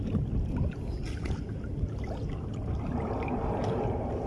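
Wind buffeting the microphone: a steady low rumble, with a few faint handling clicks.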